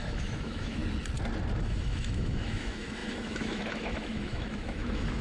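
Mountain bike climbing a dirt trail, heard from a body-mounted action camera: a steady rumble of tyres on dirt and wind buffeting the microphone, with a few sharp ticks from the trail or the bike.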